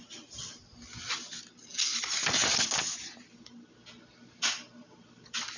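Paperback book pages being handled and turned, a papery rustling in short bursts. The loudest rustle comes about two seconds in and lasts about a second.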